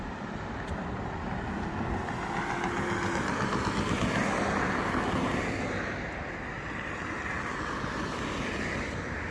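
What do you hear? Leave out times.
Road traffic: cars passing continuously, the noise swelling and easing as vehicles go by.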